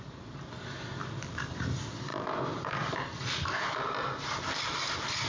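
Axminster Rider No. 62 low-angle jack plane being handled: scattered light metal clicks and knocks as its adjustable mouth is closed up and the plane is set down. In the last couple of seconds comes the rasping of the blade starting to cut wood on the shooting board.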